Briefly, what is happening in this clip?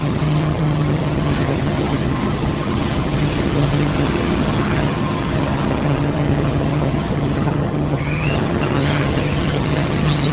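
Yamaha jet ski engine running at a steady pitch at speed, under the rush of water spray and wind on the microphone.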